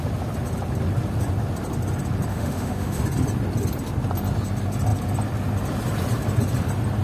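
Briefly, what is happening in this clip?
Jeep engine and rough-road noise heard from inside its canvas-sided cabin: a steady low rumble with rattling haze over it.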